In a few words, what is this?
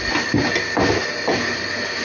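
wooden spoon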